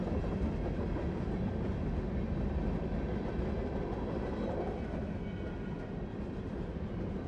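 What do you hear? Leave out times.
Long freight train of covered hopper cars rolling past, a steady wheel-and-rail noise with clickety-clack over the rail joints.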